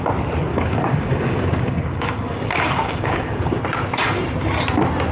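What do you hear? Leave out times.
Skateboards on a low metal flat rail and concrete.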